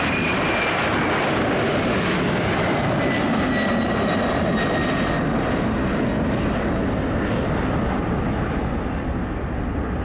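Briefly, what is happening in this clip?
Twin-engine Boeing 767-300ER jet airliner departing at takeoff power.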